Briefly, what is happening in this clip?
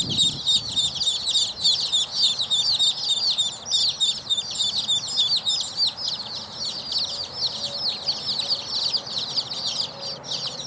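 Buff ducklings peeping nonstop, a rapid stream of short, high, falling peeps from more than one bird overlapping.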